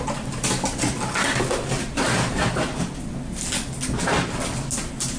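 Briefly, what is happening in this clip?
Foil hockey-card pack wrappers being torn open and crinkled while the cards are pulled out and handled, in irregular rustling bursts.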